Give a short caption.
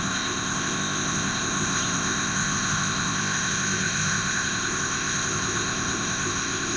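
Electric drill running steadily, spinning the wire to wrap a four-core alien clapton coil; its hum shifts in pitch a few times.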